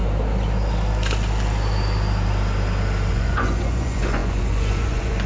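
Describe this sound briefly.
Hydraulic excavator engine running with a steady low drone, heard from the operator's cab.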